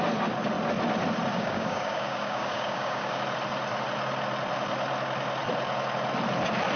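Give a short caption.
Diesel engine of a Dresser wheel loader running steadily.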